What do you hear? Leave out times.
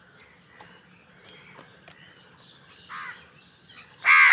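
House crows cawing.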